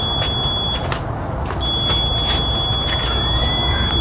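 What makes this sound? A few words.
tone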